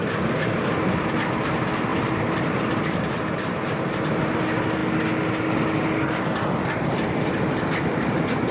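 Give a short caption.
Bizon Z056 combine harvester running while cutting wheat: its diesel engine and threshing machinery make a steady mechanical rattle.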